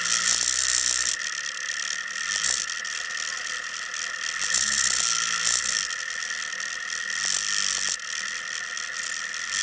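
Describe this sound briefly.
Motorcycle engine idling steadily with a mechanical rattle.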